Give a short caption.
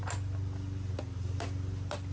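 A hammer tapping a socket held over the crankshaft snout of a Ford 302 small-block V8, driving the crank sprocket of the double-roller timing set onto the crankshaft until it seats.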